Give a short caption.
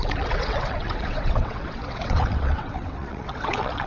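Wind rumbling on the microphone over small water sounds at the shoreline, with a few sharp clicks and knocks.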